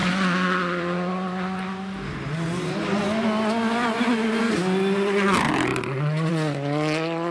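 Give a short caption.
Rally cars' turbocharged four-cylinder engines at high revs on a gravel stage, the pitch stepping up and down with quick gear changes and lifts.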